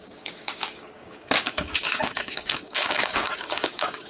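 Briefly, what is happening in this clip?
Trading cards being handled, with scattered crinkles and clicks from foil card-pack wrappers.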